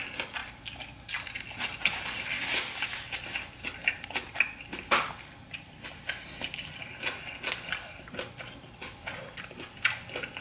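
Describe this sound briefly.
Close-miked eating sounds: biting and crunching on cucumber slices and chewing food, a steady run of small irregular mouth clicks and crunches.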